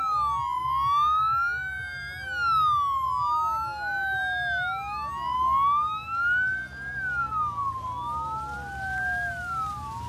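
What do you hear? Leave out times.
Two wailing sirens sounding together.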